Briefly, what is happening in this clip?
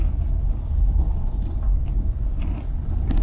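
Car driving, heard from inside the cabin: a steady low road and engine rumble with scattered light clicks.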